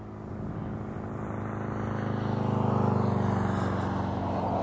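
Twin rear-engined jet airliner climbing away after takeoff: jet engine noise, a rushing sound over a steady droning hum, swelling to its loudest about three seconds in and then easing slightly.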